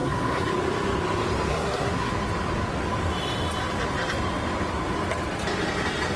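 Steady street traffic noise. A thin, steady high tone holds through it and stops about five seconds in.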